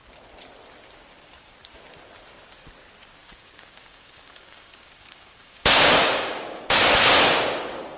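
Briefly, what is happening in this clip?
Three loud, sudden bangs.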